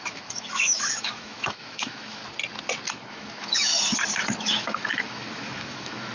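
Light clicks, taps and short paper rustles from handling a card panel and the hinged clear acrylic lid of a stamping platform, with a cluster of rustling and sharp clicks around the middle.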